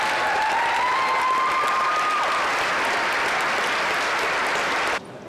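Crowd applauding, with one long high note rising over the clapping for the first two seconds. The applause cuts off abruptly about five seconds in.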